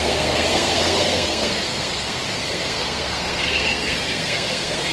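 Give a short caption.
Road traffic: a steady noise of cars and engines.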